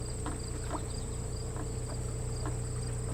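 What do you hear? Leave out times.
Insects chirping steadily: a continuous high trill with a rapid, evenly repeating high chirp over it. A steady low hum runs underneath, with scattered faint ticks.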